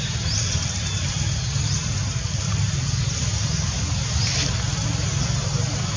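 Steady outdoor background noise: a constant low rumble under a steady high-pitched hiss, with a few faint short chirps. No monkey calls.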